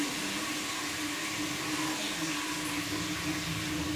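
A steady low machine-like hum, with a low rumble growing in the second half.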